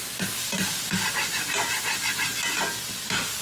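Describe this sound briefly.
Utensil scraping and stirring squash and onions frying in a cast iron skillet: irregular scrapes and clicks against the pan over a steady sizzle.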